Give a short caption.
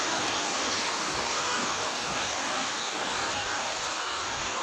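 Sea surf washing onto a sandy beach: a steady, even rushing hiss.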